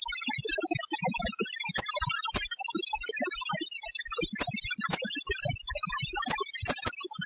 India, Mumbai, Mahalaxmi Dhobi Ghat, Spin dryer, outdoor laundry